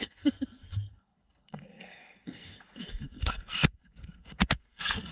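Irregular scraping, rustling and knocking right on the camera's microphone: handling noise, with a calf nuzzling at the camera.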